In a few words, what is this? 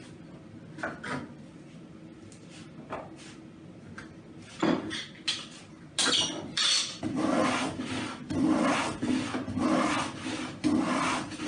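wood rubbing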